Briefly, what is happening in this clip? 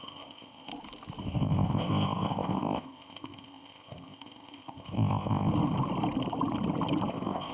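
Scuba diver breathing through a regulator, heard underwater: long rushing bursts of exhaled bubbles alternate with the regulator's brief high hiss on each inhale, about four breaths in all.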